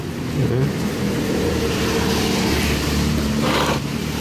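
A vehicle engine running steadily, its pitch dipping and rising about half a second in. A short burst of noise comes near the end.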